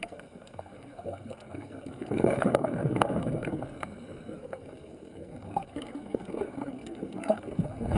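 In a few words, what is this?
scuba bubbles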